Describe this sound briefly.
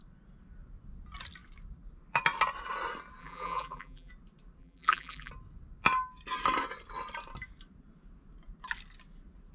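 Metal dishes and utensils clinking and scraping in irregular bursts.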